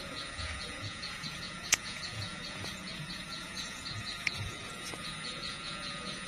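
Insects chirping in a steady rhythm, about four short pulses a second, with two sharp clicks about one and a half and four and a half seconds in.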